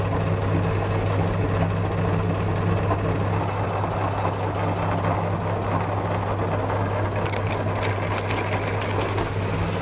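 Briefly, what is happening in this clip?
Motor-driven meat grinder running steadily with a low hum, its auger crushing hard cookies through the cutting plate with a continuous gritty crunching.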